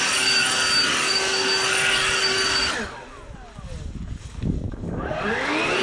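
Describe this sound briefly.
Backpack leaf blower at full throttle, a loud steady high whine.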